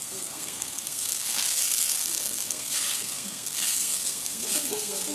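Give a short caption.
Vegetables sizzling on a hot steel teppanyaki griddle.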